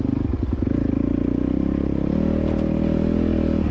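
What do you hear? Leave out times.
Off-road dirt bike engine running under way, its pitch rising and falling with the throttle as the bike is ridden along a rough dirt trail.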